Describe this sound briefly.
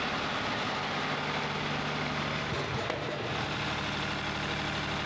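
Wood-Mizer LT40 hydraulic portable bandsaw mill running steadily while its blade saws a pine log into 2x4 boards, with a couple of short clicks along the way.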